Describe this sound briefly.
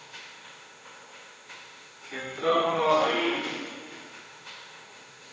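Chalk tapping and scratching on a blackboard as a formula is written, in short strokes.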